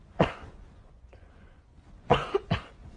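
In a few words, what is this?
cough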